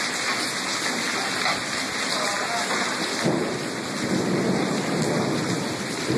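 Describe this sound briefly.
Heavy rain pouring steadily onto pavement in a thunderstorm downpour.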